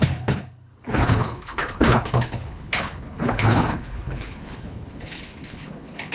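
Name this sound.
hand tools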